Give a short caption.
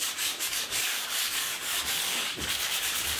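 Hand sanding of a plywood kayak deck: rapid scratchy rubbing strokes of sandpaper on the wood and filler.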